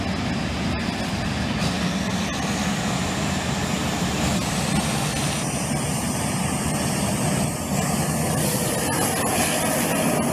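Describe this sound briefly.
GE U11B diesel locomotive sounding its multi-tone air horn in two long blasts.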